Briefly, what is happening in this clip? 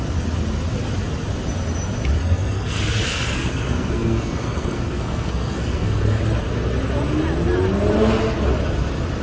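Busy city street ambience.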